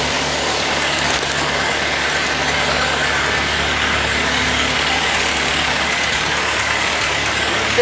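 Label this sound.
tractor engine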